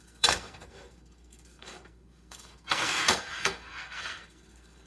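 Metal kitchen tongs clicking and scraping against a glass bowl as pieces of marinated chicken are picked up: one sharp click about half a second in, then a cluster of clacks and scraping about three seconds in.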